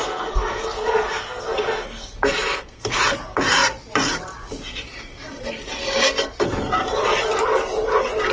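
Wooden spatula scraping and rubbing across the bottom of a nonstick skillet while a flour gravy is stirred as it thickens, with a run of quicker, sharper strokes about two and a half seconds in.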